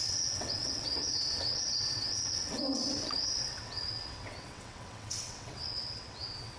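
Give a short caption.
Pigeon squab squeaking to beg for food while being fed.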